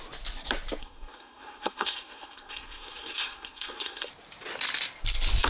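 Knife cutting potatoes: a few sharp knocks of the blade with soft scraping between them. A low rumble sets in near the end.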